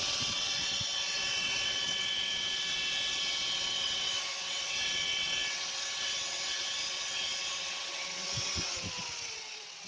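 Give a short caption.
Angle grinder cutting through a steel bar of an old window grille: the motor's whine spins up sharply and holds a steady pitch over the hiss of the disc on metal.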